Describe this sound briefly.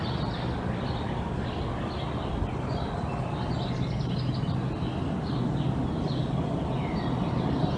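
Outdoor ambience: small birds chirping and calling.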